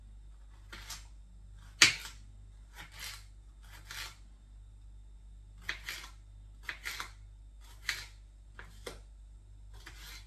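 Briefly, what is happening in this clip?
Knife slicing sweet peppers on a cutting board.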